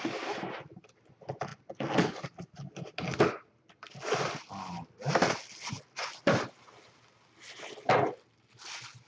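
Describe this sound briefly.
A cardboard shipping box being opened by hand.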